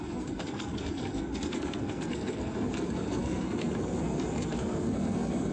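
Ride-on miniature railway train, a model BR Class 04 diesel shunter hauling passenger cars, running past on the track. It is a steady low rumble that grows louder as it comes close, with sharp clicks from the wheels over the rail joints in the middle.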